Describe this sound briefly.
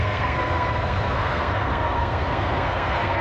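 Jet airliner engines growing steadily louder as the plane draws near.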